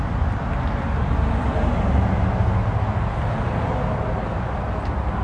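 Steady outdoor background noise, a low rumble with hiss that holds at an even level, with one short hiss near the end and no distinct event.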